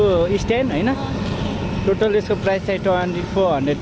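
Speech only: a man talking in lively, continuous conversation, over a steady low background rumble.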